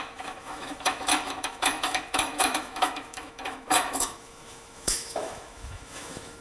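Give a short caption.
Metal collet-chuck parts handled while a collet is swapped.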